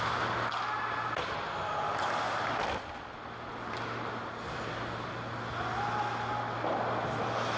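Ice hockey play on a rink: skate blades scraping the ice and sharp clacks of sticks and puck, the loudest about two and a half seconds in, over a steady low hum.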